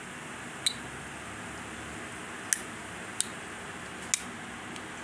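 Five short, sharp clicks at uneven intervals over a steady background hum.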